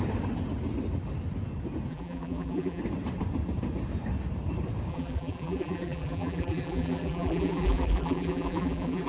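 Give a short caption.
Freight train passing close by.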